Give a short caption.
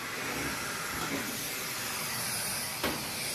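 Vacuum cleaner running with a long flexible dryer-vent hose attachment, air rushing through the hose with a steady hiss as it sucks lint out of a dryer's lint-trap slot.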